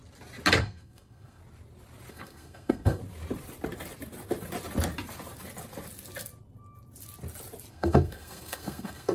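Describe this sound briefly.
Cardboard boxes and packed e-bike conversion kit parts being handled: irregular knocks, rustles and light clatter.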